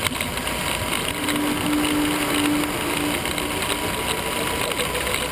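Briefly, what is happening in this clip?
Motorcycle engine running at road speed, heard from the bike itself over a constant rush of wind and road noise.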